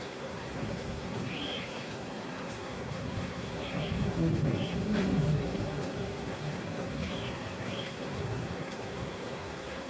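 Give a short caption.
Heavy rain falling steadily.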